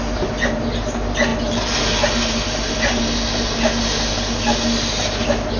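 Electric potter's wheel running with a steady hum while a wooden throwing stick is held against the base of a freshly thrown bowl, cutting in underneath it. A soft scraping hiss comes in about two seconds in and stops near the end.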